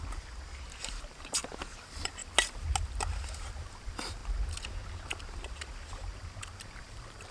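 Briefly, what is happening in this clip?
People eating with their hands: scattered chewing, lip smacks and small clicks of food and bowls, over a steady faint outdoor background with a low rumble now and then.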